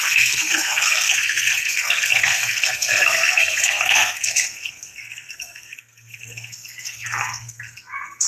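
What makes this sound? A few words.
pouring water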